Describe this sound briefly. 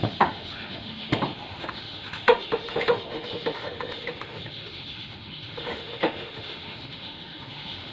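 Scattered sharp metal clinks and knocks as a motorcycle front fork tube is handled and slid back up into the triple clamps.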